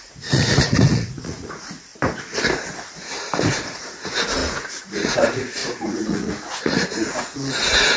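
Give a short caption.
A person breathing hard while clambering over loose stone rubble.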